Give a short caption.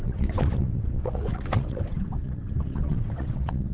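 Wind buffeting the microphone as a steady low rumble, with irregular small splashes and knocks of water lapping against the boat's hull.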